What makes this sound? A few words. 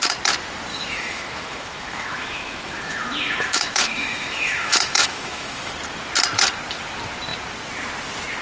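camera shutter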